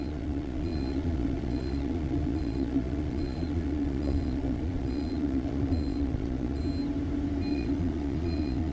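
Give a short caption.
Wacker Neuson articulated dumper's diesel engine running with a steady drone, heard from inside its cab.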